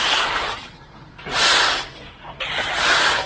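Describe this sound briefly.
Aluminium straightedge screed scraping back and forth across stiff, freshly poured concrete.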